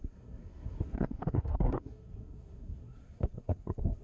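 Airflow buffeting the microphone of a camera on a paraglider in flight: wind noise rising and falling in irregular loud gusts.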